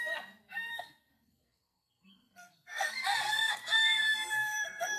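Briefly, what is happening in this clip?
Kukuak balenggek roosters, a native West Sumatran breed known for its multi-tiered crow, crowing one after another. About six long crows, each broken into several stepped tiers, with short pauses between them.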